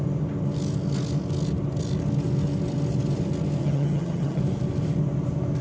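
Electric motor of a shoe finishing machine running with a steady hum, its spinning wheel rubbing on and off against a leather boot's upper and rubber sole as they are held to it.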